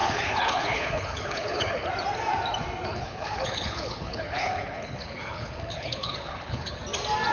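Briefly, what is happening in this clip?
Basketball dribbling and bouncing on a hardwood gym court during a game, among the voices of players and spectators.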